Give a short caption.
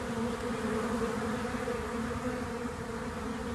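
Many honeybees flying around a newly installed hive, buzzing in a steady, even hum.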